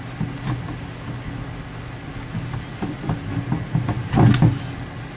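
Small plastic clicks and rattles of the opened cordless hand mixer's housing and wiring being handled as its battery connector is unplugged, with a louder clatter about three-quarters of the way through.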